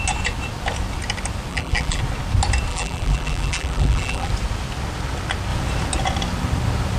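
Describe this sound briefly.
Irregular light metallic clicks and clinks of steel drum-brake hardware (the adjuster spring and adjuster lever) being worked and hooked into place against the brake shoe.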